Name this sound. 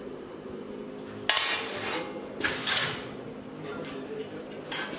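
inspection machine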